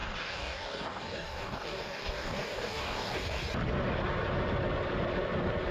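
Electric ice auger drilling a hole through lake ice: a steady motor run with the bit grinding through the ice, the sound shifting about three and a half seconds in.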